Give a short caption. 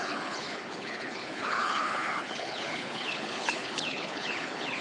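Small birds chirping over a steady background of outdoor noise.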